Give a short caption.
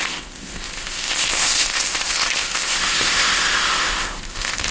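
Plastic bubble mailer being slit with a scalpel and cut with scissors, its plastic crinkling and rustling as it is handled and opened.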